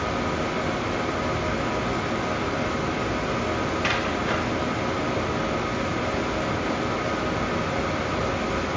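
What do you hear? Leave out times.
Steady cleanroom air-handling and ventilation noise.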